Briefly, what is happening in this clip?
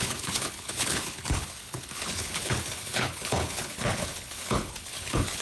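Plastic stretch wrap and bubble wrap being cut with a utility knife and pulled away by hand, crinkling and crackling with many irregular sharp snaps.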